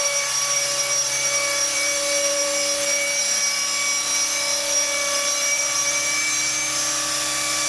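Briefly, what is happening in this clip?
Align T-Rex 600 electric RC helicopter running with its rotor spinning at speed: a steady high-pitched whine from the electric motor and drive gears over the rush of the rotor blades, holding an even pitch.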